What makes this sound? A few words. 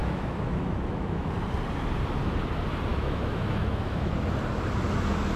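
ocean waves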